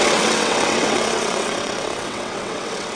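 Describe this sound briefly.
A small vehicle engine running and driving past.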